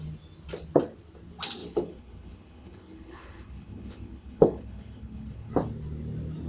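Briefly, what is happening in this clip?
A few sharp knocks and taps at irregular intervals.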